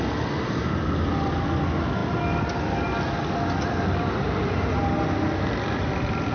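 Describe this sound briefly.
Steady city traffic noise, a continuous rumble with no sharp events.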